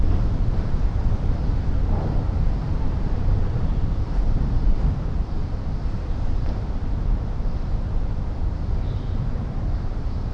Casa Tatu, Montevideo - ambience, wind
Casa Tatu, Montevideo
(remote microphone: Raspberry Pi Zero + IQAudio Zero + AOM5024HDR)